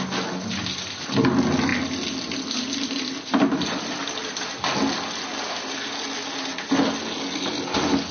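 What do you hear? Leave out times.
Soapy water sloshing and splashing in a plastic bucket as things are scrubbed and swirled by hand, in uneven bursts.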